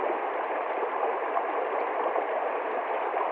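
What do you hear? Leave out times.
Small stream flowing over rocks, a steady, even rush of running water.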